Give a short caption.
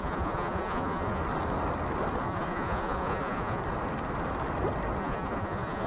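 River water flowing: a steady, even rush with no breaks.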